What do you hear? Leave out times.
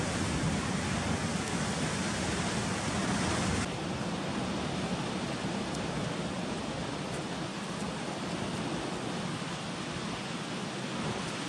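Sea surf and wind, a steady rushing wash with small swells in loudness.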